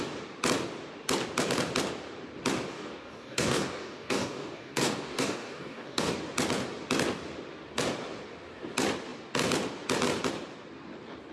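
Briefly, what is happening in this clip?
Fireworks display.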